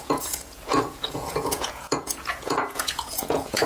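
Cutlery clinking and knocking against dishes while boiled octopus is cut into small pieces with a knife: a string of short, irregular clicks and soft knocks.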